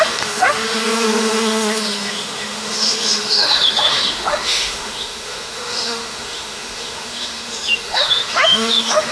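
Honeybees buzzing as they work blackberry blossoms: a steady low hum that is louder in the first two seconds and again near the end, as bees come close. Short high chirps sound in the background.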